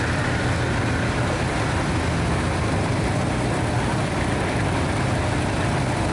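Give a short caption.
A vehicle engine running steadily at low speed, a constant low rumble throughout.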